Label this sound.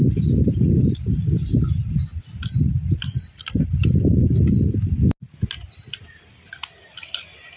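outdoor ambience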